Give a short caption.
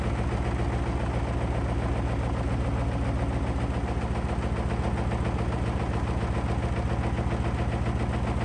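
Samsung front-loading washing machine on a fast spin with a heavy load of wet clothes: a steady low drum hum with a continuous rapid rattling and knocking of the shaking cabinet.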